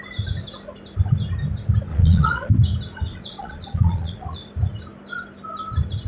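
Wooden spatula stirring chicken and cabbage in a pot, giving soft irregular knocks, one sharper knock near the middle. Birds chirp rapidly throughout, with a few lower calls.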